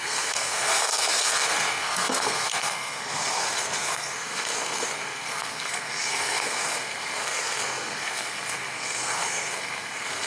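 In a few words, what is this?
outdoor ambience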